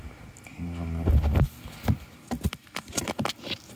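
Scattered light knocks and rustles of small objects being handled. A short low hum leads into one louder thump about one and a half seconds in.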